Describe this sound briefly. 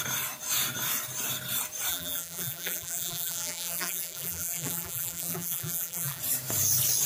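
Steel putty-knife blade rubbed back and forth flat on a wet whetstone: a faint, gritty scraping in repeated strokes.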